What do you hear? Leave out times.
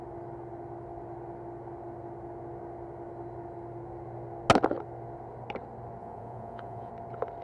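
A steady mechanical hum throughout.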